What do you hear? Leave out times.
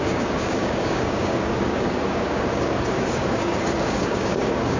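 Pencil lead scratching across drawing paper in short, repeated sketching strokes.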